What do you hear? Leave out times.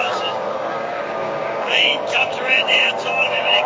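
Racing outboard motors on tunnel-hull race boats running at full throttle as the boats pass.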